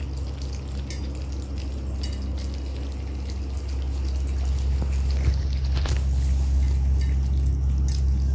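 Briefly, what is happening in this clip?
Puppies lapping and slurping wet food from a shared dish, a dense patter of small wet clicks over a steady low hum.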